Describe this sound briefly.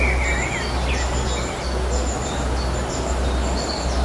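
Woodland ambience with birds calling and chirping on and off, over a low pulsing hum.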